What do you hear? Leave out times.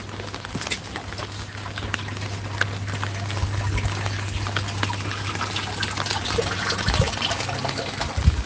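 Rain pattering on an umbrella overhead, a dense stream of small drop taps with a few louder taps now and then, and footsteps on wet pavement. A low steady hum lies underneath.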